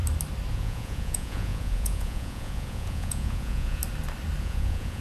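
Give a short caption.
Computer mouse clicking.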